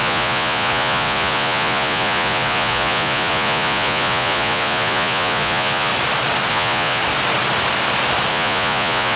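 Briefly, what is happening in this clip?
Buckingham Fountain's water jets spraying and falling into its basins: a steady, even rush of splashing water.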